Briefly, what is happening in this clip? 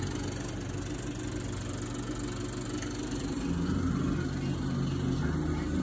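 Century C 35mm film projector running, its motor and film mechanism giving a steady mechanical running sound.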